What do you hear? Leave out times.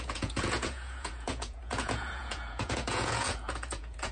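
Small hard-plastic dolls clicking and clattering against each other as they are picked up and moved around by hand.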